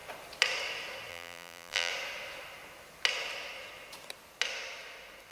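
Sharp single strikes at a slow, even pace, about one every second and a third, each ringing out in a long echo that dies away before the next, with a few faint ticks between them.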